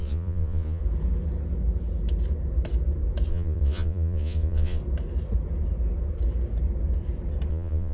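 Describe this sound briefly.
Light, irregular clicking and scratching, many small ticks in uneven clusters, over a steady low hum.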